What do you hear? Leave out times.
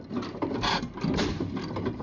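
12 HP Witte single-cylinder hit-and-miss engine running, its valve gear and mechanism clattering in an even ticking rhythm.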